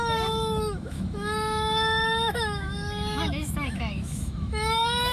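A young child crying in long, drawn-out wails, each held on one pitch and dropping at the end, three times, over the low rumble of a moving car.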